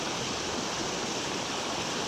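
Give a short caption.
Steady rush of river current flowing over rocks.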